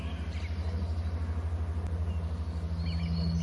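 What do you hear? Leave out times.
High, quick chirping bird calls in two bouts.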